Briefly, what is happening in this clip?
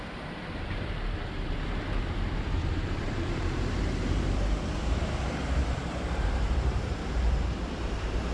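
Outdoor ambience: a steady low rumble.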